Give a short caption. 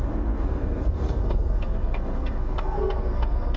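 Semi truck's diesel engine and cab rumble as the truck pulls away and turns.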